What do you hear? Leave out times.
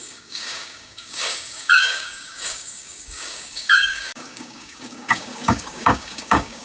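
Bare-throated bellbird (araponga) calling.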